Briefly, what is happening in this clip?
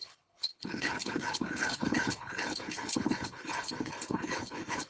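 Stone roller rubbing granulated sugar on a flat grinding stone (shil-nora).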